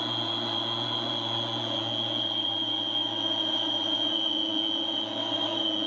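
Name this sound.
food slicer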